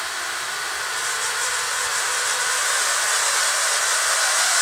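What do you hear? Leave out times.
Arcs from a ZVS-driven Tesla coil's discharge, a steady buzzing hiss.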